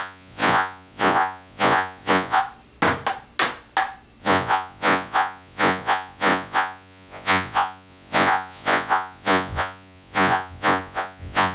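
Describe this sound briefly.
Table-tennis rally.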